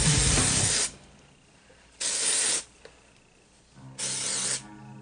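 Aerosol can of dry shampoo spraying onto hair. One long spray stops about half a second in, short spurts follow about two and four seconds in, and another starts right at the end.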